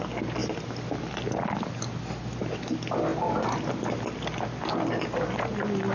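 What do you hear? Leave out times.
Close-miked eating of curry and rice: wet chewing and mouth sounds with many small clicks, and a wooden spoon scooping against a ceramic bowl.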